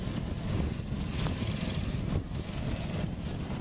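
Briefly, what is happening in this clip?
Several go-kart engines running steadily as the karts circle the track.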